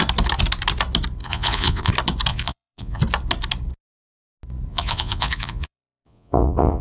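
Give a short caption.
Rapid typing on a laptop keyboard in three bursts.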